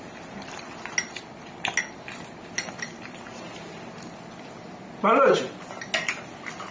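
Metal spoon clinking against glass bowls and plates as potato curry is scooped up, a few light separate clinks spread through. About four and a half seconds in, a brief burst of voice is the loudest sound.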